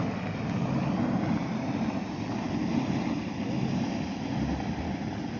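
Off-road vehicle driving along a muddy dirt track: steady engine and road noise, with wind on the microphone.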